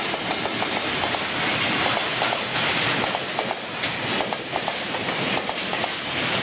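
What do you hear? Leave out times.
A JR Freight container train's flatcars rolling past close by, the wheels clattering over the rail joints in repeated clicks over a steady rumble.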